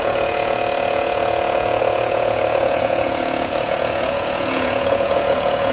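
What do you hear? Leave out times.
Power saw cutting a wooden board.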